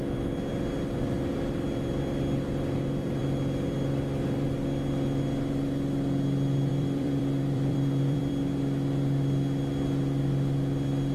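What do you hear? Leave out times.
Beechcraft Bonanza's piston engine and propeller at full takeoff power during the takeoff roll, a steady drone at an even pitch.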